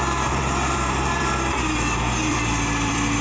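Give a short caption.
Caterpillar 950B wheel loader's six-cylinder diesel engine working under load, revving up and dropping back as it lifts and tips buckets of aggregate.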